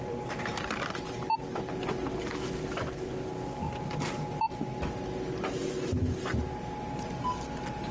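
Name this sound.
barcode scanner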